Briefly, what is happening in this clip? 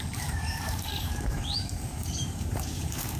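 Shallow water sloshing and splashing, with scattered small splashes and clicks as a mesh ring net is lifted out of the water and shaken into a plastic crate, over a steady low rumble.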